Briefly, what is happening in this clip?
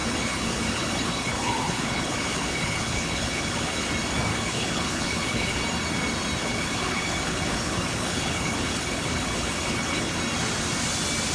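Mori Seiki SV-503B/50 CNC vertical mill running under power: a steady machine hum with several steady high whining tones.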